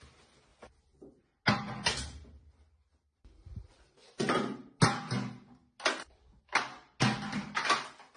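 An aerosol can, an air freshener dispenser and a small basket knocked off a ledge by a cat, clattering and bouncing on a tiled bathroom floor in a string of sharp knocks with a short ring after each.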